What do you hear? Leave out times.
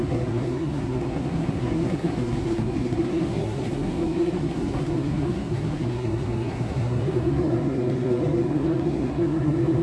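Case IH 2688 axial-flow rotary combine running while harvesting beans: a steady engine and threshing drone with a humming tone.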